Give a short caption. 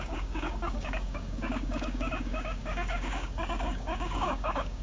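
Guinea pigs chewing romaine lettuce up close: a quick, continuous run of small crunching clicks.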